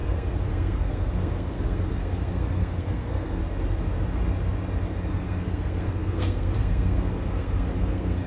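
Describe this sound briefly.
Steady low drone of a ship's engines and machinery, heard inside the wheelhouse.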